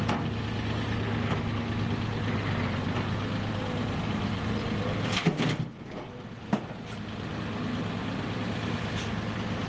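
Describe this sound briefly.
Heavy diesel engines running.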